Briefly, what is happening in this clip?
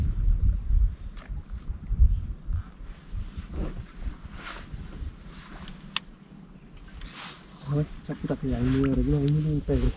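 Wind on the microphone as a low, steady rumble.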